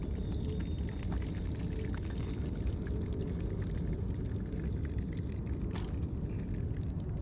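Hot oil crackling and spitting in a frying pan around a whole white perch, over a steady low rumble of wind on the microphone.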